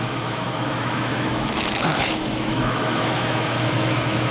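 HEPA laminar flow hood's blower fan running with a steady hum and rush of air. A brief rustle about one and a half seconds in.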